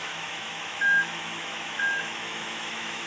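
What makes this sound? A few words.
patient monitor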